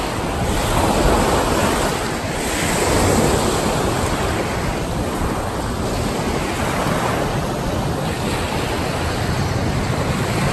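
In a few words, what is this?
ocean waves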